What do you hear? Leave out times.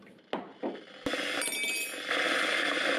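Stainless steel electric kettle clicked onto its base with a few knocks.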